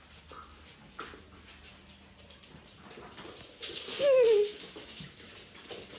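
A dog gives one short, loud whine that falls in pitch, about four seconds in, over faint light clicks and scuffles from dogs moving on the floor.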